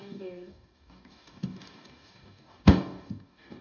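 A short knife prying at a pearl oyster's shell, with faint scraping, a small knock, and then one loud sharp crack about three seconds in.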